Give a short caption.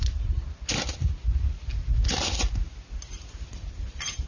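A few short scrapes.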